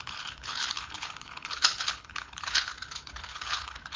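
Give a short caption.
4×4 Rubik's cube being turned rapidly by hand: a continuous clatter of plastic layers clicking as they turn, broken by a few short pauses.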